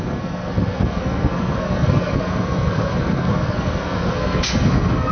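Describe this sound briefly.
A stabled rail-grinding train's diesel engines idling with a steady low hum.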